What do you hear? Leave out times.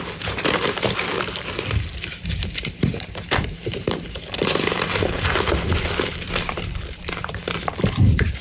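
Hands squeezing and breaking apart blocks of reformed chalk, the crumbly chunks giving a dense, irregular run of crunches and crackles as they fall to powder.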